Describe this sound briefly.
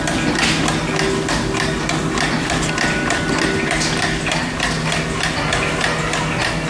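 Junghans antique mantel clock's movement ticking steadily and evenly.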